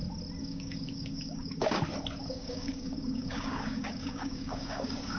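Steady high chirring of crickets. About one and a half seconds in, water starts splashing and pouring down as an Asian elephant sprays water over itself with its trunk.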